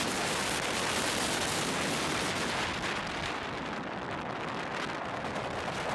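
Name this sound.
wind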